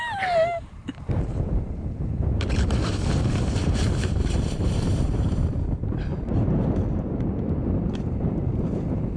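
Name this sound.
wind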